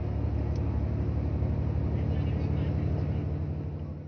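Steady low drone of a vehicle engine and road noise heard from inside a moving coach.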